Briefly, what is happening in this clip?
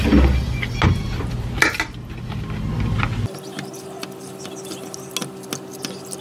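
Rinsed brown rice and water sloshing as they are poured into a stainless-steel rice-cooker pot, with clatters against the metal.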